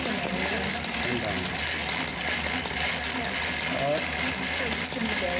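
Old Singer treadle sewing machine, converted for embroidery, running steadily with a rapid, even clatter of needle strokes as material is stitched onto hooped fabric.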